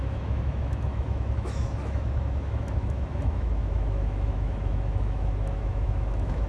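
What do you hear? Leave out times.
Steady low rumble of a motorcoach's engine and tyres on the road, heard from inside the passenger cabin.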